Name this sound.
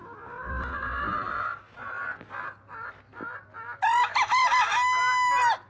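rooster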